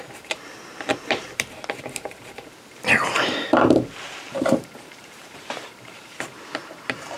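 Light clicks and taps of a screwdriver working the terminal screws on an electric drill's switch, with louder handling noise against the drill's plastic housing about three seconds in.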